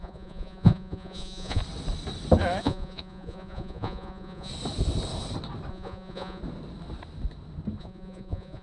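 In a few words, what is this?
hiss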